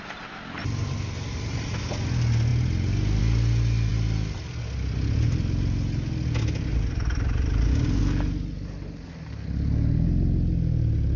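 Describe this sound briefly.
Jeep Wrangler JK engine revving up and easing off in surges as it climbs over boulders, with a few short knocks of tyres and underbody on rock.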